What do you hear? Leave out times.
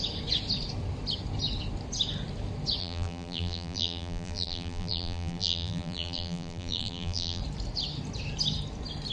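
Small birds chirping in many short, quick, falling notes.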